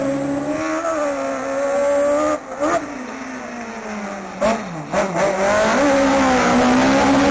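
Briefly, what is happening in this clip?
Rally cars racing past at full throttle, one after another, the engine note climbing and dropping as they rev, change gear and brake. The sound breaks off suddenly several times between cars.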